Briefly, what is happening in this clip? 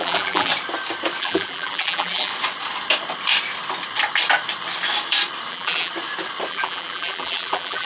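Irregular clicks and clacks of a Metabo TS 254 table saw's folding stand as its metal legs are swung out and locked.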